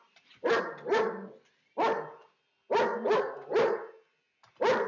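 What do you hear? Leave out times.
German Shepherd dog barking repeatedly.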